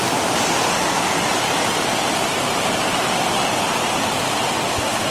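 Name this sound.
rain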